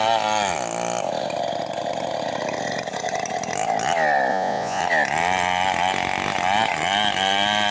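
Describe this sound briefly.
Two-stroke Stihl MS381 chainsaw running hard as it cuts through the base of a teak trunk. Its engine pitch drops and climbs again several times as the chain loads up in the cut and is eased off.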